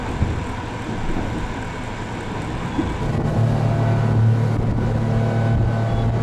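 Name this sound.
boat engine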